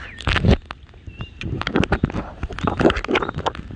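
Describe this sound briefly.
Small birds calling with many short chirps over a low rumble of wind and water.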